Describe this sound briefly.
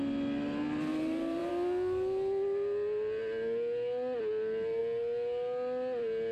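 Yamaha R6's inline-four engine at high revs, heard onboard over wind rush.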